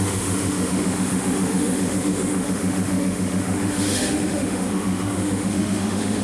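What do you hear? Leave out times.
Pontiac GTO Judge's V8 exhaust running at a steady idle.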